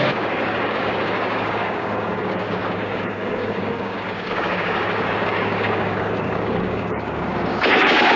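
Film battle soundtrack of tanks on the move: a steady rumbling engine drone with noisy clatter. Near the end it cuts suddenly to a crowd of men yelling a battle cry.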